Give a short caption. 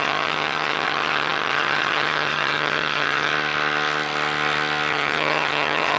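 Milwaukee M18 Fuel impact driver hammering steadily as it drives an 8-inch lag bolt into tough wood under heavy load.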